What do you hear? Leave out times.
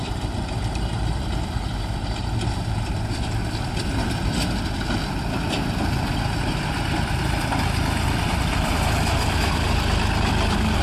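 Diesel farm tractor engine running as it hauls a trolley.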